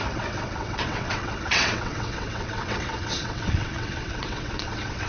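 Vehicle engine running steadily at low speed, with a short hissing burst about one and a half seconds in.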